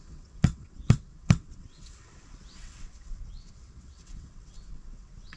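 Three sharp knocks in quick succession, about half a second apart, with faint short high chirps repeating in the background.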